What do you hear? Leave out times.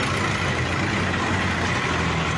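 Sonalika DI 50 tractor's diesel engine running steadily under heavy load while hauling a trolley loaded with mud through a soft field.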